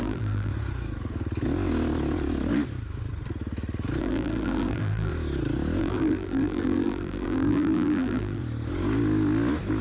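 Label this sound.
dirt bike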